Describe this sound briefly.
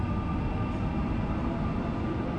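SNCB electric multiple unit running past along the platform: a steady rumble of wheels on rail, with a thin, high, steady whine over it.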